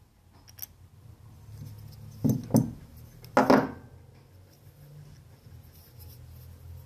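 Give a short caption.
Cast-metal rear strut top mounts being handled and knocked against a workbench.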